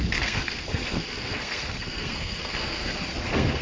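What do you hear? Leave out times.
Yeti SB150 mountain bike being ridden on a dirt trail: tyres running over rough ground with the bike knocking and rattling over bumps, under wind rushing over the microphone.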